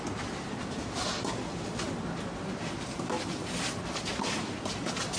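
Tennis ball being struck by rackets and bouncing during a doubles rally: about four sharp pops a second or two apart, the loudest about three seconds in.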